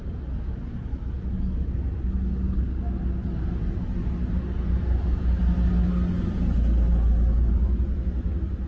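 A small van drives past at low speed. Its engine hum and tyre noise build to a peak about two-thirds of the way through, then fade, over a steady low street rumble.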